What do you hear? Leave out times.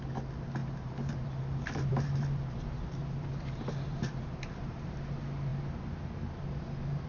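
A steady low hum in the background.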